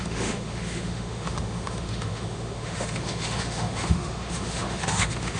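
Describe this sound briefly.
Paper and cardstock handled on a craft table, rustling and sliding.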